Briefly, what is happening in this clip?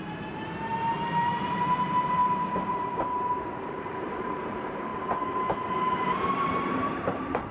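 Newag Impuls electric multiple unit pulling away from the station.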